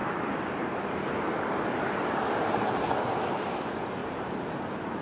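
Distant engine noise of a passing vehicle: a steady rushing hum that swells about halfway through and eases off again.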